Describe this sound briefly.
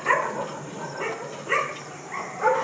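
A dog whining and yipping: a string of short, high cries, each falling in pitch.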